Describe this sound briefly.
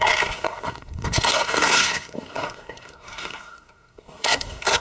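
Steel shovel scraping into gravel and dumping shovelfuls of gravel and dirt onto a burning cordless drill to smother the battery fire, the stones rattling and clinking in several short bursts.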